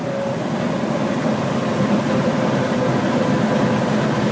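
Cessna 162 Skycatcher's engine running steadily, with rushing air, heard inside the cabin during the landing rollout.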